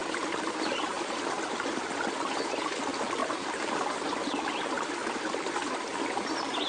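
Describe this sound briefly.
Steady flowing and trickling of river water over a shallow stretch.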